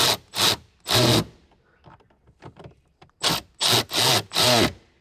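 Ratchet spanner tightening the bracket's bolts, its back-swings giving short rasps: a quick run in the first second and a half, a pause, then another run of four or five about three and a half seconds in.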